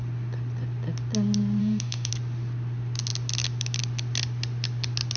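The wrapper of an L.O.L. Surprise toy ball being peeled and torn open by hand, a run of sharp crackles and clicks from about three seconds in. A steady low hum sits underneath, with a brief low tone about a second in.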